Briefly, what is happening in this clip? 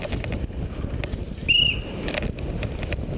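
Helmet-mounted camera audio of a downhill mountain bike at race speed on a rough dirt trail: steady, heavy wind buffeting on the microphone mixed with the rumble and rattle of the bike over the bumps.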